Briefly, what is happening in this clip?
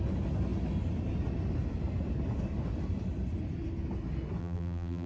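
Mixed freight cars of a long freight train rolling past close by: a steady rumble of steel wheels on rail with clickety-clack as the car wheels cross the rail joints.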